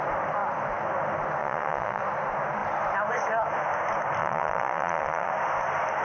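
A truck approaching through a road tunnel: a steady, loud rush of engine and tyre noise.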